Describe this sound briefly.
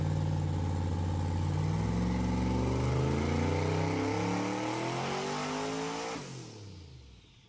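Twin-turbo LS V8 in a Camaro running on a chassis dyno at about 12 psi of boost.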